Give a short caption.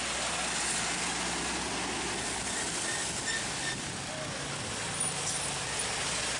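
Heavy diesel trucks and other traffic passing on a road: a steady engine drone with tyre and road noise.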